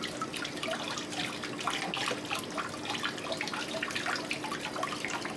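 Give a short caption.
Kitchen tap running onto a tuna collar as hands rinse it in a stainless steel sink, the water splashing into a plastic tub below.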